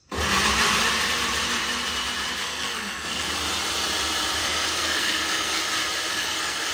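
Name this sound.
blender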